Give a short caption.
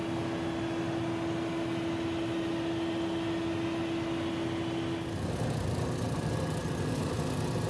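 Asphalt plant machinery running: continuous motor and engine noise, with a steady mid-pitched hum through a long middle stretch.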